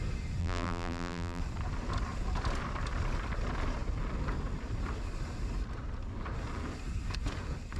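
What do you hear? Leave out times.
Mountain bike ridden down a dirt trail: wind buffeting the microphone with a constant low rumble, tyre noise on dirt, and frequent clattering knocks from the bike over bumps.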